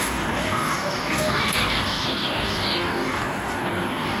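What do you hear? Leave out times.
Songbirds chirping and trilling against a steady outdoor background.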